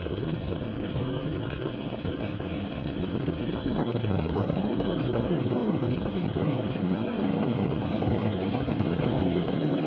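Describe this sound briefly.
Motorcycle running at road speed, its engine note under heavy wind rush.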